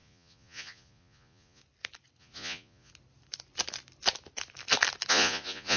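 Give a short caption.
Glossy slime squeezed and pressed by hand, making bursts of sticky crackling and popping.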